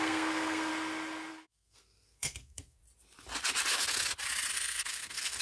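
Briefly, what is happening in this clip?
Steady blowing hiss with a hum from a heating tool working on a brass tube joint of an antique curling iron for soldering.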